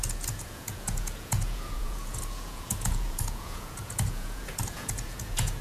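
Typing on a computer keyboard: irregular key clicks, with a low steady hum underneath.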